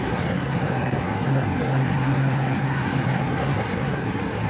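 Steady low background hum with a few faint clicks of thin metal knitting needles as a purl row of thin wool is worked.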